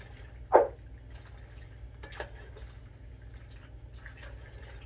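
Large spoon stirring mayonnaise-dressed macaroni and chicken salad in a metal bowl: soft wet squishing, with a sharp squelch about a second in and a weaker one a little past two seconds.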